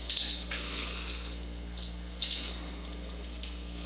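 A crow moving about its wire cage, its claws and beak giving a handful of short, scratchy clicks against the bars and perches, the loudest about half a second in and again about two and a half seconds in. A steady low hum runs underneath.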